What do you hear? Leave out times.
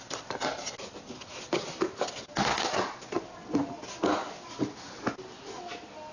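Snap-on plastic lids being pressed down onto glass Pyrex mixing bowls.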